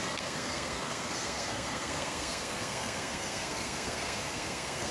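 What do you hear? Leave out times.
Steady rushing of a shallow river running over rocks and small rapids.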